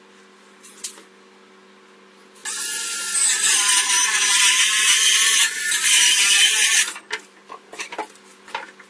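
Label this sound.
circular saw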